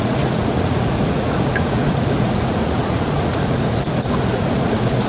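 Three quick, very high-pitched chirps from a small bird about four seconds in, over a steady low background hiss of outdoor ambience.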